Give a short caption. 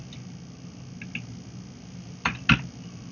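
Sparse, faint clicks from a computer keyboard and mouse in a quiet room, mostly in pairs.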